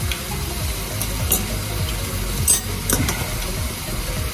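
Pecorino grated on a flat steel hand grater over a glass bowl: a soft, even rasping scrape, with a few light clicks, the loudest about two and a half seconds in.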